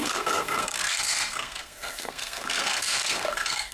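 A traditional wooden hand loom being worked, giving rasping, rubbing swishes of threads and wooden parts. The sound comes in two spells, with a lull about halfway.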